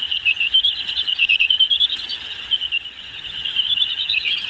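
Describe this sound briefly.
Greater horseshoe bats' echolocation calls made audible by a bat detector.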